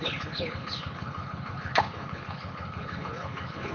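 A butcher's cleaver chops sharply onto a wooden block, once about halfway through and again at the end. Under it runs the steady low rumble of an idling engine.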